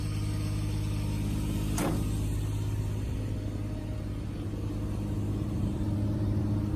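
Truck engine running steadily at a low, even speed. A single sharp knock comes about two seconds in.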